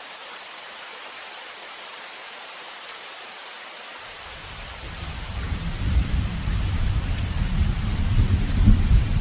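Steady rain hiss, joined about four seconds in by a deep rolling rumble of thunder that builds and keeps going.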